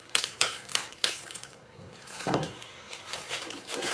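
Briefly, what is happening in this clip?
A thin plastic bag crinkling and rustling as a hard-shell camera case wrapped in it is handled and unwrapped, with about five sharp knocks spread through.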